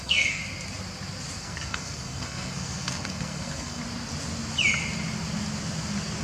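Two short, high-pitched crying calls from an infant long-tailed macaque, each sliding quickly downward, about four seconds apart, over a steady low hum.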